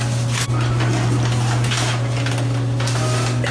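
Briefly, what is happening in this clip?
A steady low hum with a few light clicks and taps scattered over it.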